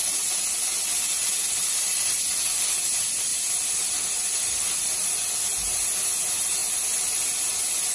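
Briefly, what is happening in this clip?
H2O Steam Union handheld steam cleaner jetting steam from its extension nozzle.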